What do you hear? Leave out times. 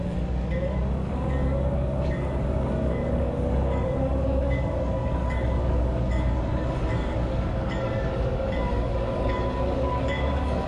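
Small diesel switcher locomotive hauling covered hopper cars at slow speed.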